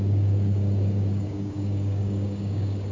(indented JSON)
{
  "title": "Charleroi, Belgium - Industrial soundscape",
  "date": "2018-08-11 11:40:00",
  "description": "Industrial soundscape near the Thy-Marcinelle wire drawing factory.\n0:26 - Electric arc furnace reduce the scrap to cast iron.\n12:19 - Pure oxygen is injected in the Bessemer converter, it's a treatment of molten metal sulfides to produce steel and slag.\n19:58 - Unloading the scrap of the ELAN from LEMMER (nl) IMO 244620898.\n28:04 - Again the electric furnace.\n47:33 - Again the Bessemer converter.\nGood luck for the listening. Only one reassuring word : there's no neighborhood.",
  "latitude": "50.41",
  "longitude": "4.43",
  "altitude": "101",
  "timezone": "GMT+1"
}